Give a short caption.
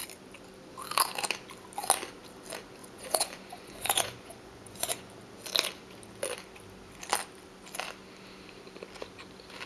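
Close-miked chewing of crunchy raw food.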